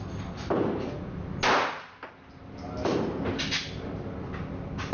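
Glock pistol with a Lone Wolf cut-rifled aftermarket barrel firing 230-grain full-metal-jacket hardball: three loud shots about one and a half to two seconds apart, with two lighter sharp cracks among them.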